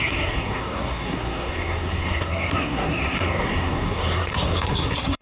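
Small songbirds giving short, high chirps and calls every second or so. Near the end there is a cluster of sharp clicks.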